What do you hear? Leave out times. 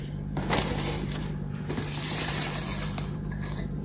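Raw ground-meat mixture being stirred in a stainless steel bowl: wet squelching with many small irregular clicks and scrapes from the utensil against the bowl, over a steady low hum.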